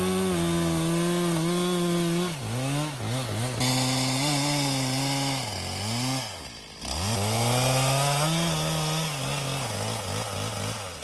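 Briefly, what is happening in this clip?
Two-stroke chainsaw at full throttle cutting through fallen dead logs, its engine note sagging and recovering as the chain bites. Between cuts it drops back toward idle a few times.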